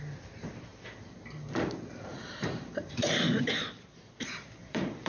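Microphones and a mic stand being handled and set up: a series of sharp knocks and thumps through the PA, with one louder, harsh burst a little past three seconds in.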